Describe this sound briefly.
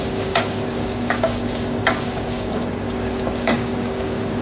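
Wooden spoon stirring a thick velouté of chicken stock and blonde roux in a stainless steel saucepan.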